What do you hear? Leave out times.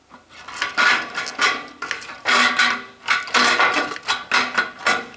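Hand snips cutting sheet-metal window trim.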